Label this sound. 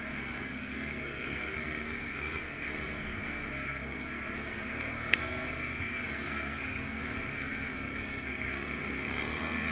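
ATV engine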